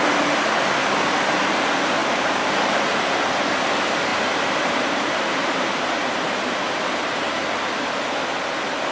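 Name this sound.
train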